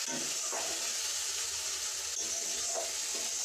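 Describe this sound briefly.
Spice paste sizzling as it fries down in oil in a metal karahi. A steel spatula scrapes and knocks against the pan at irregular moments as it is stirred.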